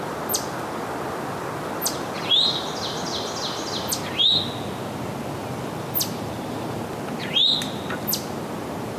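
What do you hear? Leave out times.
Eastern towhee calling close by.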